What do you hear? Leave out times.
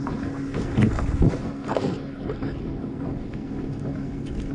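Electric trolling motor of an Old Town Sportsman AutoPilot fishing kayak humming steadily, holding the boat on its spot, with water and light wind around the hull.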